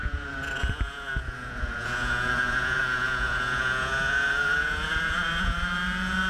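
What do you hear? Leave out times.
Racing kart engine heard from on board under racing load.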